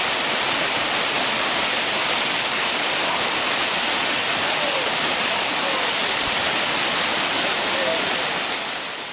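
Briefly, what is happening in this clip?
River rapids rushing loudly and steadily, a continuous roar of whitewater around a standing wave.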